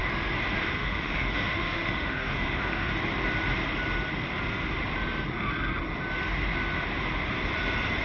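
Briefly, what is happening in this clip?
Steady wind noise rushing over the microphone of a paraglider in flight, with a variometer's faint short beeps repeating and shifting in pitch as the rate of climb changes.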